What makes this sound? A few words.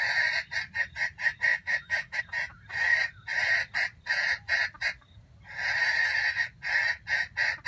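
chicken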